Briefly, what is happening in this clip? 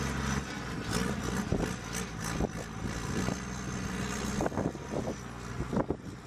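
Case wheel loader's diesel engine running as the front bucket digs into dirt, with frequent knocks and clanks.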